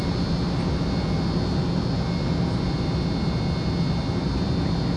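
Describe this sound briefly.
Steady drone of an Embraer 195LR's twin GE CF34-10E turbofans and the rushing airflow, heard inside the passenger cabin in flight: a deep, even roar with a faint high whine on top.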